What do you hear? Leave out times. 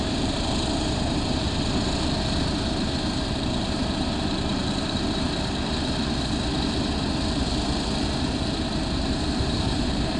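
Diesel engine of an Ammann ASC100 single-drum roller running steadily as the roller drives over the aggregate base, compacting it.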